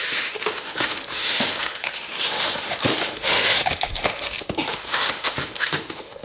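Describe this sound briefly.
Cardboard toy packaging being handled: the box insert sliding and scraping out of its cardboard box, with rustling and many scattered light knocks and taps.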